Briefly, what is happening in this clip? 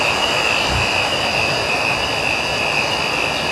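Small electric motor and plastic gear train of a K'NEX swing ride model running.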